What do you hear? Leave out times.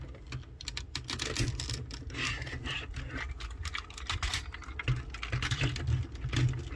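Plastic parts of a Tobot transforming car-robot toy clicking and rattling as it is folded by hand from car into robot: irregular small clicks throughout, with a few sharper snaps.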